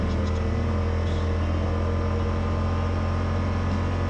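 Yamaha Wolverine's engine running at a steady cruise: a constant low drone that holds level throughout.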